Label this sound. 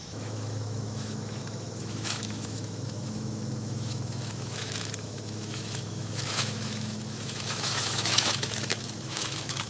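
camera handling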